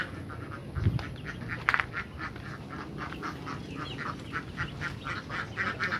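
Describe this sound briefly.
A brood of young ducklings peeping, a rapid, steady chorus of short high calls. There are a couple of low thumps.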